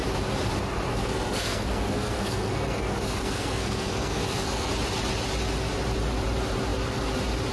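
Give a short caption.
A loud, steady mechanical noise with a low rumble and a constant hum, with a few faint clicks along the way.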